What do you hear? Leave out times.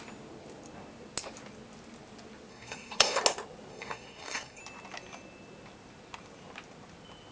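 Scattered metallic clicks and clinks of an 8mm wrench working a bolt on a motorcycle battery terminal.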